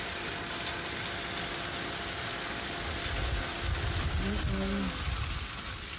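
Pond filter system running while the pond is drained: a steady rushing hiss of pumped water with a faint even hum underneath.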